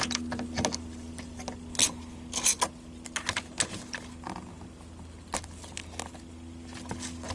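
A 10 mm ratchet wrench loosening the side-mirror mounting nuts on a 2004 Toyota Sequoia door: irregular metallic clicks and clinks in short runs, over a steady low hum.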